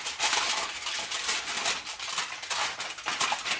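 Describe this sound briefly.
Aluminium foil crinkling and crackling as it is pulled over a glass baking dish and pressed and crimped down around the edges.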